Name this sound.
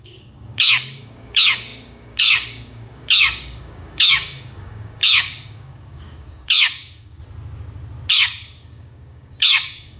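shrike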